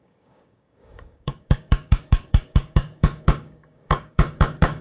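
Small hammer tapping a taper pin home through a helical gear and its shaft in a shaper's table elevation mechanism. The light taps come in two quick runs of about five a second, with a short pause between.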